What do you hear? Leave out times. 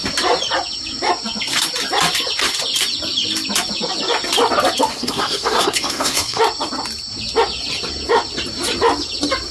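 Chickens clucking, over scattered faint knocks and scrapes of a small metal pot scooping thick mash out of a large metal cooking pot.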